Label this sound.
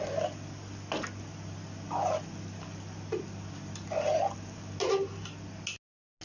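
stirring pot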